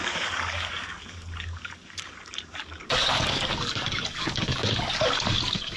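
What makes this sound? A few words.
river water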